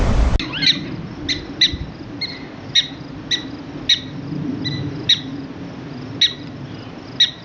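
Wind and water noise that cuts off suddenly under half a second in, followed by a prairie dog giving a string of short, high chirping barks, about one or two a second.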